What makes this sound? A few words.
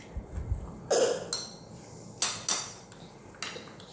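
cutlery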